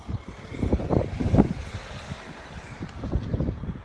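Wind buffeting a phone's microphone during a bicycle ride: irregular low rumbling gusts, loudest about one and a half seconds in.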